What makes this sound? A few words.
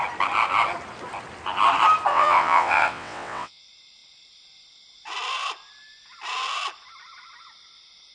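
birds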